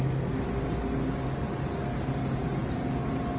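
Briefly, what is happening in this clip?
Washington Metro train's steady low hum and rumble.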